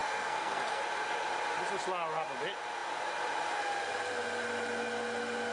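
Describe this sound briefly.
Small metal lathe running and turning down a steel bar with a carbide insert tool: a steady machine hum with high whine tones.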